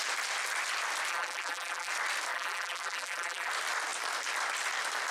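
An audience applauding steadily in welcome as a speaker is introduced.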